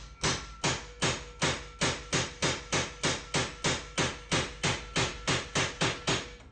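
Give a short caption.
A hammer striking a hand impact driver about twenty times in quick, even succession, each blow ringing, to shock loose a seized cross-head screw.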